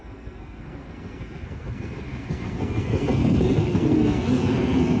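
A train approaching and running past on the track, its rumble and wheel clatter growing steadily louder over the first three seconds and then staying loud.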